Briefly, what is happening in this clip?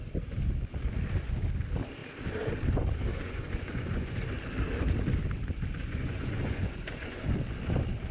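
Wind buffeting a GoPro Hero7 Black's microphone on a descending mountain bike, with the tyres crunching over a loose dirt and gravel trail and frequent knocks and rattles from the bike hitting bumps.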